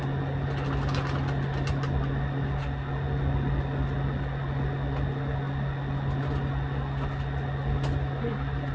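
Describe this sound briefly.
A steady mechanical hum holding several fixed pitches, with scattered light crinkling and rustling as paper mite sachets are handled.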